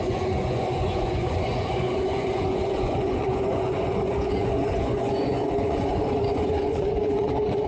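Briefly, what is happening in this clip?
Rubber-tyred MP89CA metro train running through a tunnel, heard from inside the car: a rolling rumble under a steady traction-motor whine that climbs slowly in pitch as the train gathers speed. This trainset's motor has an unusual, odd-sounding note.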